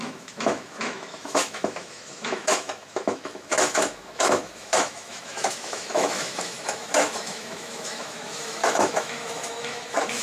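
Irregular clicks, taps and knocks of hands handling the plastic and metal frame and sheets of an opened LED TV backlight panel during disassembly, busiest about two and a half to four and a half seconds in and again near the end.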